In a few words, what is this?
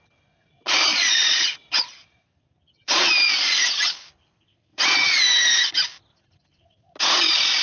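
power drill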